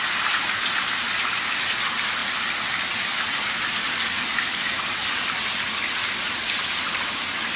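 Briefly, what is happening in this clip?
Water splashing and churning steadily in a crowded fish-farm tank.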